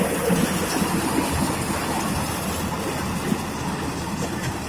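Massey Ferguson tractor's diesel engine running under load while its front-mounted reaper cuts standing crop, growing gradually fainter as the tractor moves away.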